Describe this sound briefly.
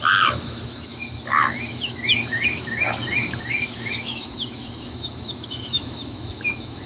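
Marsh chorus of frogs, insects and birds: a steady high insect drone under repeated quick runs of short rising chirps.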